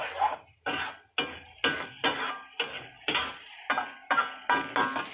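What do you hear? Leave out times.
A metal ladle stirring a thick tomato sambal in a metal wok.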